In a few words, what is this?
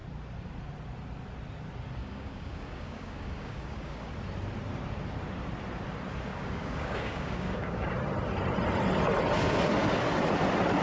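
train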